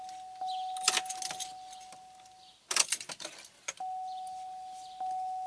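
Pontiac Aztek's dashboard warning chime dinging about once a second. It breaks off for about a second amid clicks and a jangle of keys as the ignition key is turned off and back on, then resumes: the ignition is being cycled without cranking to prime the fuel rail.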